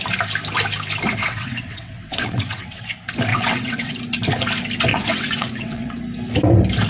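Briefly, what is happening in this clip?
Kitchen tap running into a steel bowl of water in a stainless-steel sink while peeled cassava roots are rubbed and swished by hand, with several louder knocks and splashes spread through.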